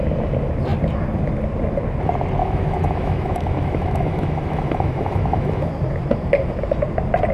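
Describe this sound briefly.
Hot water running from a samovar's tap into a white ceramic teapot.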